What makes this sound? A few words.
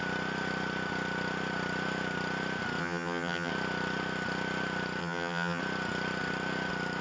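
water pump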